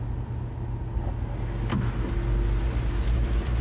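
Steady low hum inside a parked car's cabin, with a single sharp click about two seconds in.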